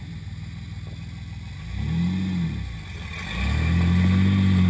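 An engine running low, revving up and back down once about two seconds in, then rising again and holding a steady, louder pitch from about three and a half seconds.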